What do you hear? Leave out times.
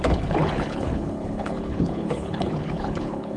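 Boat engine idling with a steady hum, with a few light knocks scattered through it.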